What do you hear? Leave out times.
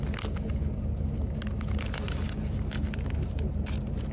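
Steady low rumble of a bus interior in motion.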